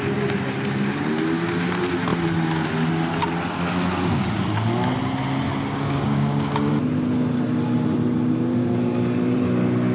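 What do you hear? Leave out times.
1995 Sea-Doo GTX personal watercraft's 657X two-stroke twin engine running hard at speed.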